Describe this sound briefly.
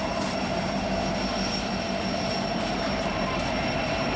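BNSF empty coal train passing, its two rear distributed-power diesel locomotives running as they go by and pull away, over a steady rumble of wheels on rail with a thin high wheel squeal.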